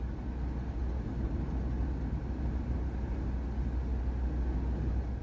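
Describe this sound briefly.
Steady in-cab drone of a Renault Master motorhome cruising at highway speed: engine and tyre-on-road noise with a deep, even rumble.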